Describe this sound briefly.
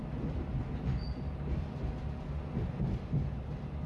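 Inside the RA2 diesel multiple unit under way: a steady diesel engine hum with the rumble of wheels on the rails.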